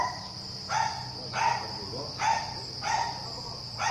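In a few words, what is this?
dog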